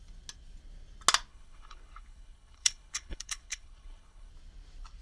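Metal clicks and snaps from handling a vintage Evans cigarette case/lighter combo: one sharp snap with a brief rasp about a second in, then a quick run of five or six clicks about two and a half seconds in, and a few faint clicks near the end.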